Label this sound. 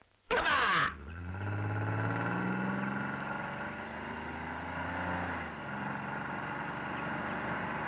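car engine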